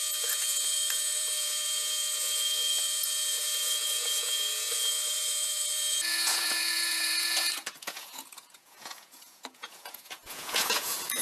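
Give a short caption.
Drill press running and boring into an Osage orange handle block, in two long steady runs with a pause between.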